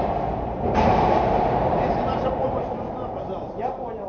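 Two heavy booming thuds about a second and a half apart, each ringing on in a long echo that slowly dies away through the cavernous reactor hall.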